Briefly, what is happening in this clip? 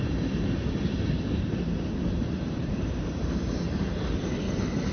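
Freight train of tank cars and covered coil cars rolling past, its steel wheels on the rails making a loud, steady rumble.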